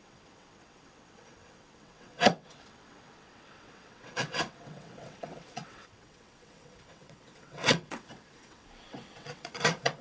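Hand chisel paring a chamfer on the edge of a maple block: a few sharp snaps as the blade cuts through, the loudest about two and a half seconds in and others a little later, with faint ticks between.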